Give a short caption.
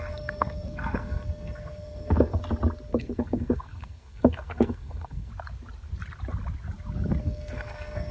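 Bare feet and hands sloshing and squelching through shallow liquid mud and water, in irregular splashes, while people grope in the mud for fish. A faint steady hum sits in the background for much of it.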